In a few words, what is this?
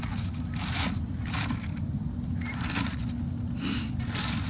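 leaves crunching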